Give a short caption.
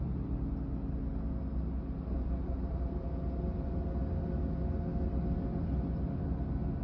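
Inside the cabin of a 2005 Mercedes-Benz OH1728 bus under way: steady engine and ZF automatic transmission drone with a low rumble.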